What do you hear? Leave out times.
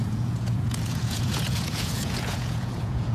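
Footsteps and light rustling on grass and soil, irregular and soft, over a steady low hum.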